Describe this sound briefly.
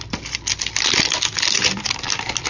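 Plastic wrap on trading-card packs crinkling and tearing in irregular bursts as hanger boxes are opened.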